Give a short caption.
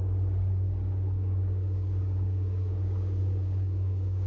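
Passenger speedboat's engines running at a steady low cruising drone, with the rush of its churning wake.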